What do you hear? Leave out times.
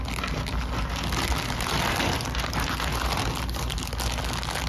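Plastic bag crinkling and rustling as a bag of small plastic figures is rummaged through, with many small clicks.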